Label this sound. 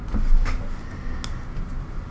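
card pack wrapper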